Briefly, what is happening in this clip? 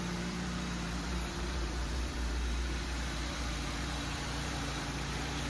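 Classic Mini's 1293 cc A-series four-cylinder engine idling steadily, just back together after the cylinder head was ported, with a Kent 266 camshaft fitted.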